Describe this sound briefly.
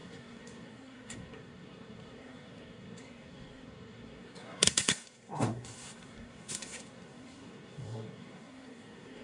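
MIG (wire-feed) welder tack-welding a steel shock tower.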